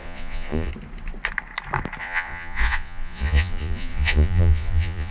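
Underwater ambience picked up by a camera: scattered sharp clicks at irregular times over a low, muffled rumble of moving water, the rumble swelling from about three and a half seconds in.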